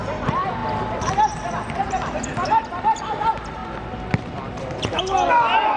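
Futsal ball being kicked on a hard court, a few sharp thuds several seconds apart, under players' shouts. The voices grow louder near the end as a shot goes into the net.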